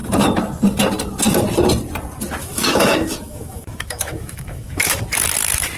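Metal clanking and rattling from the old woodworking machine's sheet-metal panel and parts being handled, then a power driver running in two short, loud bursts near the end to undo the handwheel's centre bolt.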